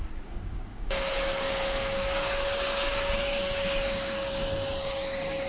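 Eureka Forbes Super Clean handheld vacuum cleaner switched on about half a second in, its motor then running steadily with a single high whine over a rush of air.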